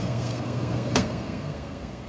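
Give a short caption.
Tailor's steam iron pressing equipment running: a steady electric hum with a rush of air while the jacket lining is pressed.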